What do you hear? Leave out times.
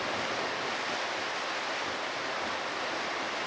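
Steady, loud hiss of torrential rain and tyres running through standing water on a flooded road under a Hino Selega HD bus.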